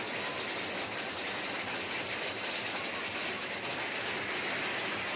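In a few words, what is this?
roller coaster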